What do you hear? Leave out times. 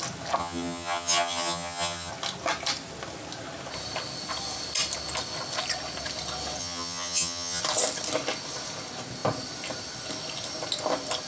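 Close-miked chewing and wet mouth sounds of someone eating chicken curry off the bone with puri, with many irregular sharp smacks and clicks.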